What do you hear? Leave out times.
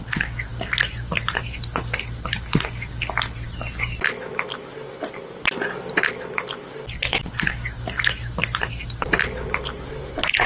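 A kitten's mouth close to the microphone: soft, scattered wet clicks for most of the stretch.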